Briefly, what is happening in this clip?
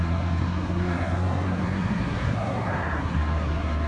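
Heavy diesel engines of construction machinery running, their pitch shifting up and down as they work.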